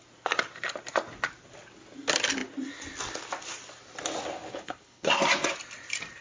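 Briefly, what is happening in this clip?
Die-cast toy cars being handled and set into a plastic carrying case: scattered clicks and clatter of metal and plastic, with several short rubbing scrapes as the cars slide into the slots and the cover goes on.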